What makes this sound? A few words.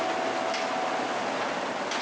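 ambient noise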